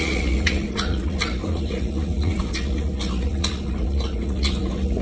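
Someone eating stew from a bowl with a wooden spoon: faint, irregular clicks and taps, about one or two a second.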